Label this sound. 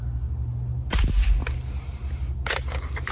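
air rifle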